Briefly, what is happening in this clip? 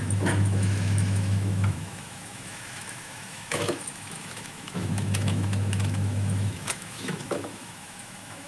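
Steel spoon stirring and scraping chopped onions sizzling in a kadhai.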